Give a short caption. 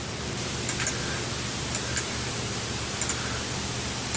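Irregular, scattered computer mouse clicks over a steady, quiet background hiss and hum.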